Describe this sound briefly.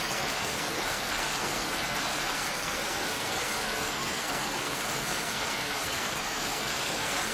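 Recorded rain ambience.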